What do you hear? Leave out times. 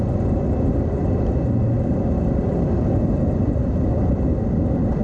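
Motorcycle engine running steadily at cruising speed on a dirt road, mixed with wind and road noise at a bike-mounted microphone.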